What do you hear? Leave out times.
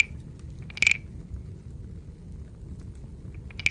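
Large wooden frog guiro with a stick scraped along its ridged back, making short croaking rasps.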